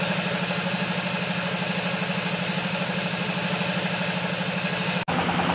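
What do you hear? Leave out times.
Coffee huller machine running steadily while hulling coffee beans, a loud mechanical drone with a steady low hum.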